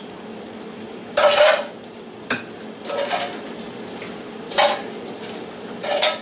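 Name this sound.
tongs and pan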